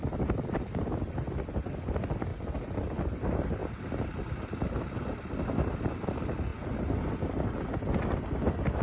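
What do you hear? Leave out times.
Wind rushing over the microphone of a moving vehicle, with road and vehicle noise underneath, steady and rough throughout.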